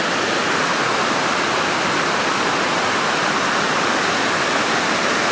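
Waterfall: water rushing steadily down smooth rock slabs in a shallow cascade, a continuous even rush.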